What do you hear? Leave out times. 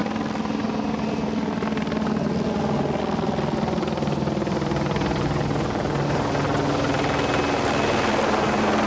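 Airbus A220-300's Pratt & Whitney PW1500G geared turbofan engines running at taxi power as the jet rolls by.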